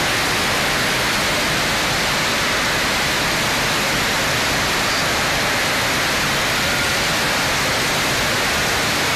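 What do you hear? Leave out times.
FlowRider wave simulator's pumped sheet of water rushing steadily up and over its padded surf slope, a constant loud water noise.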